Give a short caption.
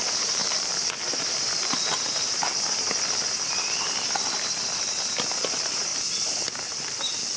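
A steady high insect chorus from cicadas and crickets fills the background. Scattered short clicks and light knocks come and go over it.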